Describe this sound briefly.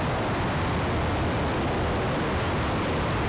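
RS-25 liquid-hydrogen/liquid-oxygen rocket engine firing steadily in a hot-fire test: a loud, even rush of noise that holds level without a break.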